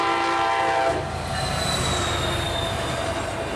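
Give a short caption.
MBTA commuter train's air horn sounding for a grade crossing: several long blasts of a multi-note chord.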